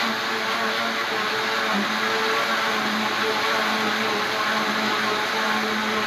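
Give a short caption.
Mondial Turbo Inox L1200 blender (1200 W) running at maximum speed with its jar full of water to the 2.1-litre mark.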